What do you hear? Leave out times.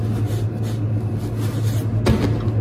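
A cloth rustling and rubbing as a puffed naan is pressed down and turned on a dry iron tawa, over a steady low hum.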